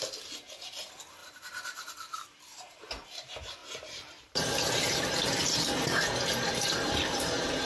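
Toothbrush scrubbing teeth in quiet, scratchy strokes. About halfway through, a louder, steady rushing noise starts suddenly.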